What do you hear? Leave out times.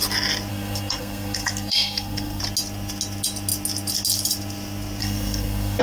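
Scattered light clicks and clinks of a spoon and spice containers against a stainless steel bowl as a marinade's ingredients are added, over a steady low hum.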